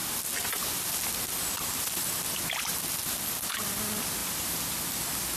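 A small hooked fish, a gudgeon, splashing at the water's surface as it is pulled out on a float rig: a handful of short sharp splashes over about three seconds, then they stop.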